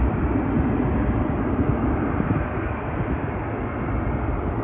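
Boeing 737-800's jet engines heard from far across the airfield on its takeoff run: a steady, low rushing noise.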